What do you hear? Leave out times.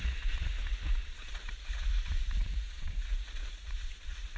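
Wind buffeting the microphone in low thumps over the steady hiss and scrape of a snowboard sliding on packed snow; the scraping swells several times.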